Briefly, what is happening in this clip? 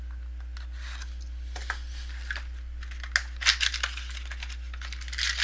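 A foil trading-card pack being handled and torn open.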